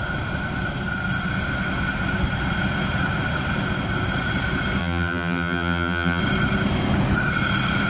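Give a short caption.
Diesel-electric locomotive hauling a passenger train through curved station trackwork, its engine rumbling and growing louder as it approaches.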